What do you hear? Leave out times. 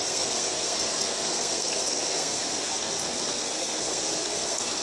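Steady trickling water in an aquarium tank, with scattered faint high ticks and a faint steady high whine under it.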